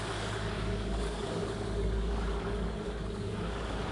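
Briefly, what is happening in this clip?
Ocean waves surging and splashing against rocks, with wind noise. The sound fades in and swells, and a low steady hum runs beneath it.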